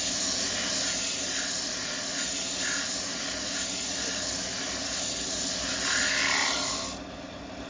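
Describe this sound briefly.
Wood lathe running steadily while a hand-held tool rubs and scrapes against the spinning wood in short repeated strokes.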